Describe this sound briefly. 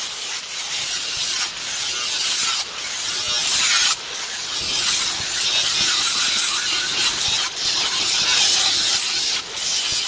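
Angle grinder running against an A36 steel plate, grinding off the mill scale: a steady high whine over a harsh scraping hiss, with several brief dips as the disc lifts off the metal.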